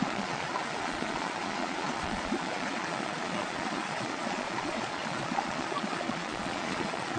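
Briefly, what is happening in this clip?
Shallow rocky stream running fast over and between stones, a steady, even rush of water.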